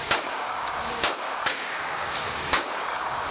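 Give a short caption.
Gunshots at an indoor shooting range: five sharp single reports at uneven intervals over a steady rushing background.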